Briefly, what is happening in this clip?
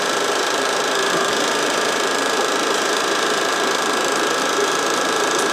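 Film projector running steadily, a continuous mechanical whirr and rapid clatter from its motor and film-advance mechanism, picked up while the old home movie was transferred.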